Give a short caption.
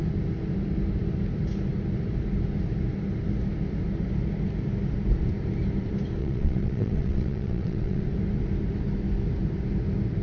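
Airbus A319-132 jet engines (IAE V2500) heard from inside the passenger cabin at taxi power: a steady low rumble with a hum.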